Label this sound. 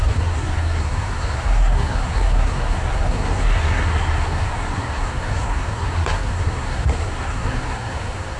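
insects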